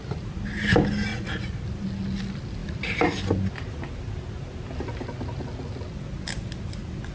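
Chef's knife cutting through a green bell pepper and knocking on a wooden cutting board: two sharp knocks about two seconds apart, then a few lighter clicks.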